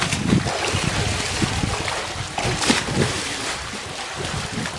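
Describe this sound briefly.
Swimming-pool water splashing and sloshing as people wrestle in it, with a few heavier splashes spread through.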